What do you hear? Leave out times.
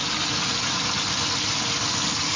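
Chicken halves frying in hot oil in a frying pan, sizzling steadily as the skin browns.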